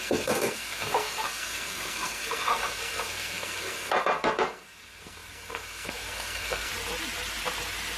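Sliced mushrooms sizzling in butter in a nonstick skillet, with a few clicks of a spatula stirring near the start. A little after three and a half seconds in, chopped onions are tipped into the pan with a quick clatter; the sizzle then drops away for a moment and slowly builds back.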